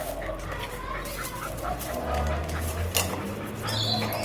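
Fox terrier playing with a child's tricycle: the dog making small vocal sounds among clicks and knocks of the tricycle being pushed about, with one sharp knock about three seconds in.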